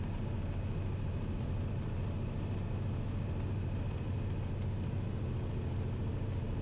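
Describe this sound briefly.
Kenworth truck's Cummins diesel engine running at a steady cruise, heard from inside the cab: an even low drone that does not rise or fall.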